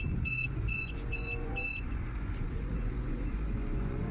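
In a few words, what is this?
forklift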